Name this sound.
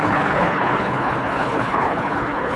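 background noise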